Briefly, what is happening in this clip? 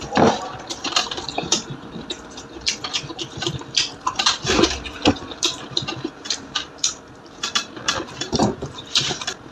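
Close-up eating sounds: crunching and chewing of crispy fried pork belly (lechon kawali) eaten by hand, as a run of crackly clicks with a few sharper, louder cracks.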